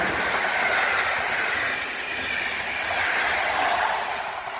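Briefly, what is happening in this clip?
An Intercity passenger train hauled by an EP07 electric locomotive passes through the station without stopping. The rolling noise of its wheels on the rails builds up, is loudest as the coaches go by, and fades as the train draws away.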